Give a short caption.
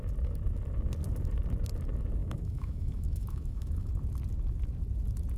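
Wood campfire crackling: scattered sharp pops and ticks over a steady low rumble.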